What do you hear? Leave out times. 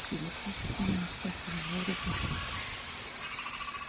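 Steady, high-pitched drone of a chorus of insects.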